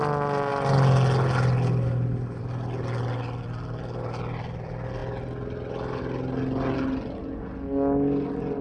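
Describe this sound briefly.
Aerobatic biplane's propeller engine running through manoeuvres, its pitch rising and falling several times as the plane climbs, dives and passes.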